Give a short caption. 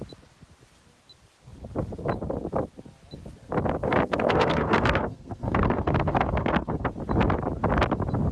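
Strong wind buffeting the microphone in irregular gusts, with a deep rumble.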